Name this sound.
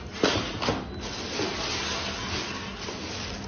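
paper packaging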